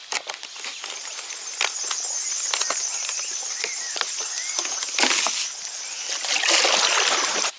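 Large raindrops pattering, with many sharp scattered ticks over a steady hiss, and a louder rush of splashing near the end that cuts off suddenly.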